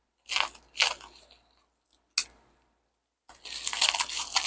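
Plastic bubble-wrap packaging being handled and opened: a few short crinkles, then a longer run of crackling and rustling from about three and a half seconds in.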